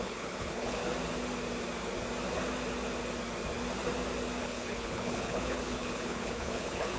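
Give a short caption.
Concept2 SkiErg's fan flywheel whirring under steady pulls.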